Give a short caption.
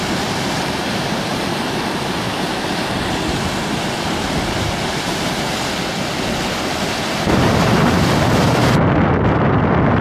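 Wind buffeting the microphone in gusts over a steady rushing noise of a shallow river running over rocks and rapids.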